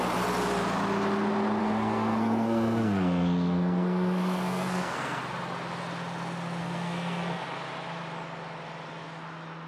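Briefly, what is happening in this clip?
A string of cars driving past one after another, each engine note swelling and fading as it goes by, with a steady engine note underneath.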